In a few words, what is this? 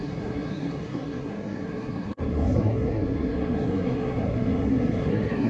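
roller coaster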